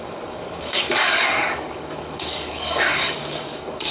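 Metal spoon stirring semolina and water in a stainless steel pan, twice: each stroke starts with a sharp clink against the pan and scrapes across it for about half a second.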